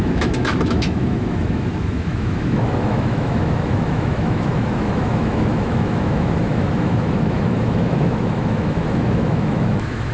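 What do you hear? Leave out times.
Cabin noise inside a Taiwan Railway EMU3000 electric multiple unit: a steady rumble as the train runs into a station.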